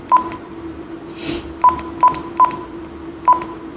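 ICOM IC-V88 handheld radio giving short key beeps as its keypad buttons are pressed while it is being programmed manually. There are six brief beeps, each with a click, at uneven intervals.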